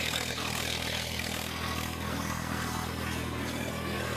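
Swaraj 855 tractor's three-cylinder diesel engine running steadily under load while it drives an 8-foot Param rotavator through the soil. The engine speed holds without dropping.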